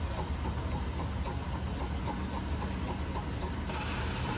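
Russell steam traction engine running, a steady low rumble with a regular rhythmic beat from its working cylinder and motion. About four seconds in a loud steam hiss rises over it.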